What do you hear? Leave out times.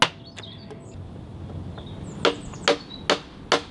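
Handsaw cutting into a green oak log.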